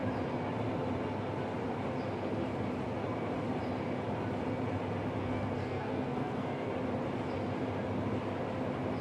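Universal gear hobbing machine running steadily while hobbing a spur gear: a dense, even machine noise with a steady hum and a faint click about every two seconds.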